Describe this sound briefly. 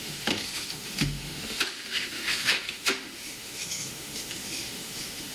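Cardboard box and thin laser-cut plywood sheets being handled: sliding and scraping against each other with a rustle, broken by a few light knocks.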